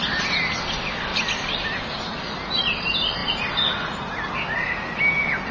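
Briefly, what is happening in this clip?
Birds chirping and whistling: many short, scattered calls over a steady background hiss of ambient noise.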